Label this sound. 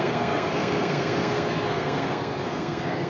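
crowd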